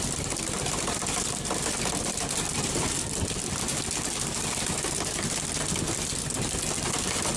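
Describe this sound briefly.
Fishing boat's engine running steadily under wind and sea noise, with scattered short knocks.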